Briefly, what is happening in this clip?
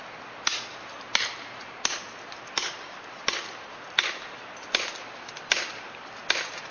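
Axe poll hammering a felling wedge into the back cut of a large tree.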